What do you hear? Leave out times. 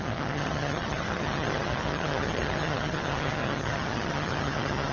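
Fast-flowing floodwater rushing steadily, a continuous rush of water.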